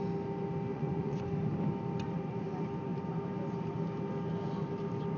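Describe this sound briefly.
Airbus airliner's jet engines at taxi idle, heard inside the passenger cabin: a steady hum with a steady whine, unchanging in pitch, with a few light clicks now and then.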